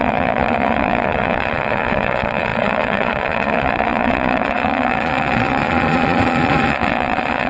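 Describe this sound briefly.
Suzuki GSX-R inline-four sport-bike engine at speed on a race track.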